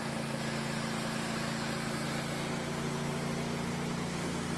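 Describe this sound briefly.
Hot-water high-pressure washer of a boat decontamination unit running steadily, its engine note under the hiss of the spray as the wand blasts the hull and trailer to kill zebra mussels.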